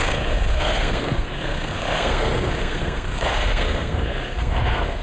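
A rake dragging through dry leaves in repeated scraping strokes, with a sharp tap from the rake just after the start.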